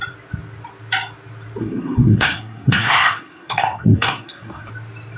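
Plastic clicks, knocks and scraping as a battery compartment cover is pressed and pushed against the plastic underside of a toy RC car and does not snap into place. The loudest part is a cluster of knocks and a short scrape about two seconds in, with another knock nearly four seconds in, over a faint steady hum.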